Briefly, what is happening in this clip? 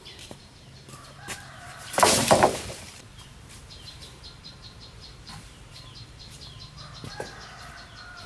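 Outdoor building work with no talk: a few loud thumps and smaller knocks, with faint bird calls in between.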